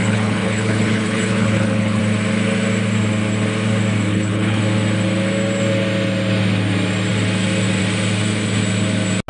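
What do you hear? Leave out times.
John Deere 8400i self-propelled forage harvester working under load as it chops grass.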